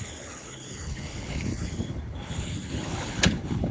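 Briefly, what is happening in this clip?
Trials bikes hopping and rolling on concrete: scattered sharp knocks from tyre landings over a steady hiss.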